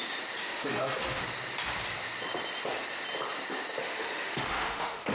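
Insects chirring in a high, pulsing drone, about four or five pulses a second, with brief indistinct voices about a second in. Near the end a door shuts with a loud knock and clunks, and the insect sound cuts off.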